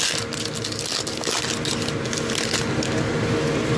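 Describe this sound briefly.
A trading-card pack's wrapper being torn open and crinkled by hand, with cards sliding against each other.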